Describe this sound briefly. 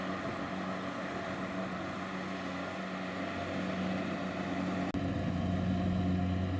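Kubota DC-70 Plus rice combine harvester running under load as it cuts and threshes rice: a steady diesel engine and machinery drone.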